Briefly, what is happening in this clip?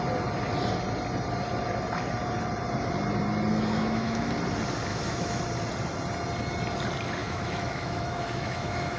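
A narrowboat's engine running steadily while under way, with a steady high whine above the engine sound and water noise.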